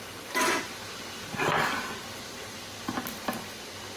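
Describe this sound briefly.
Metal food cans of diced tomatoes clanking against a skillet as they are emptied.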